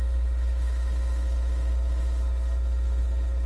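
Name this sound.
mains hum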